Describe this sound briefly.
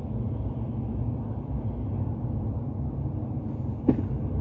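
Steady road and engine rumble heard inside a moving car's cabin.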